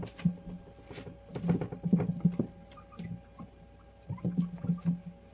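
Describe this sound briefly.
Guinea pigs scurrying about their cage: irregular patter and scratching of small feet on the bedding pad, with occasional light knocks, coming in bursts.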